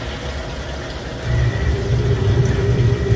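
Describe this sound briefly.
A hydronic heating system, just switched on, with water moving through its copper pipes.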